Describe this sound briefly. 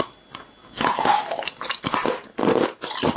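Hard ice being bitten and chewed: rapid, irregular crunching and cracking.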